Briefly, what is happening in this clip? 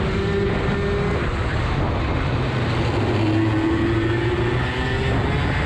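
IAME KA100 100cc two-stroke kart engine heard onboard at racing speed.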